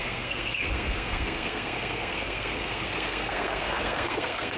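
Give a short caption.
Open-air tundra ambience: a steady hiss.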